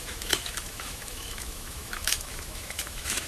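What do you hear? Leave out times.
Irregular sharp crunches and clicks from an animal among scattered bones, over a steady low hum, with short high peeps now and then.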